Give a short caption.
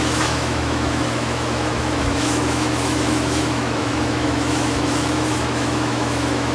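Wet saltillo tiles being scrubbed and wiped by hand.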